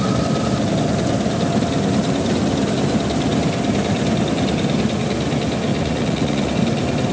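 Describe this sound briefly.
Kartar 4000 combine harvester working in the crop.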